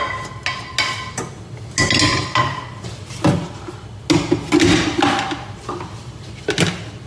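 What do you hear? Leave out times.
Cooked lentil soup being poured from a pan into a countertop blender jug, with a run of knocks and scrapes of pan and spoon.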